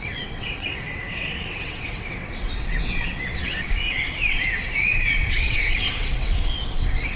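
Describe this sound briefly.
A chorus of many wild birds chirping and calling at once, dense overlapping short chirps.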